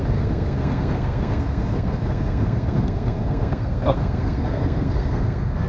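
Steady wind and road noise recorded by a camera on a vehicle travelling at highway speed: a low, even rumble with wind buffeting the microphone.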